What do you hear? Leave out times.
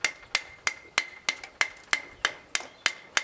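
Small nail hammer chipping the edge of a cut stone block.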